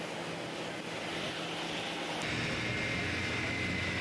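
Steady rushing aircraft engine noise, which changes abruptly about two and a half seconds in, taking on a thin steady whine.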